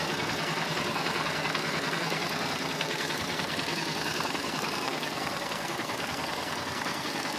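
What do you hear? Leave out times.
Engine idling steadily with a fast, even ticking rattle, which the owner suspects comes from the cam chain.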